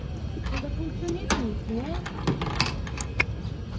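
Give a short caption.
Coin clicking and rattling in the metal coin mechanism of a pet-food vending machine.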